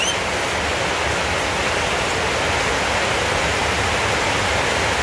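Steady, even hiss with no clear source, with one short, high rising chirp just after the start.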